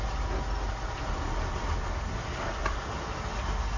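Steady low rumble of a sportfishing boat's engine, mixed with wind and water noise.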